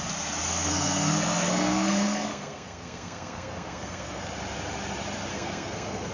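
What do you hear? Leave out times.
Third-generation Chevrolet Camaro's engine revving hard as it accelerates past, rising in pitch.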